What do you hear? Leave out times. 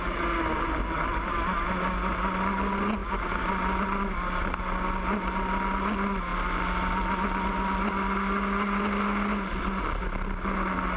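Shifter kart's two-stroke engine running hard, recorded from on board the kart, its pitch rising and falling in steps as it accelerates and slows through the corners.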